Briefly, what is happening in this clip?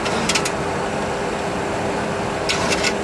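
Steady cockpit noise of a Boeing 737 Classic full flight simulator on approach: an even rush with a steady low hum. It is broken by three short bursts of clicking.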